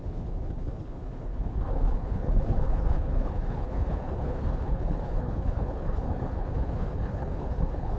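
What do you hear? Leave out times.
Steady road and engine noise of a Freightliner Cascadia semi truck at highway speed, heard from inside the cab.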